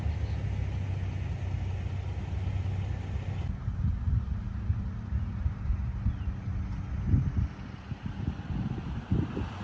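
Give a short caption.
Outdoor road-traffic noise: a steady low rumble of motor vehicles.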